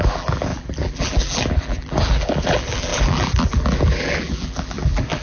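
Soft rustling and light knocks as a large softcover book is set down and its pages are turned: many short, irregular handling sounds, the loudest right at the start.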